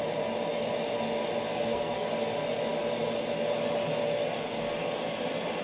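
Defender commercial reverse osmosis system's high-pressure pump running, a steady hum with a constant whine, as the throttle valve is turned in to raise the system pressure.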